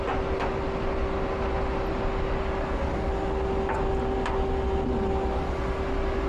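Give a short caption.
Steady machine hum with one constant tone from a powered-on CNC lathe, with a few faint clicks.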